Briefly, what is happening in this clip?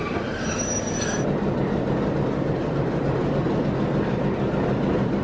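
Diesel locomotive engine running steadily close by: a loud, even low drone.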